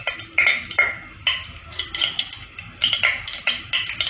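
Cumin seeds frying in hot oil in a pressure cooker, crackling with many irregular sharp pops over a soft sizzle: the tempering stage, with the seeds browning.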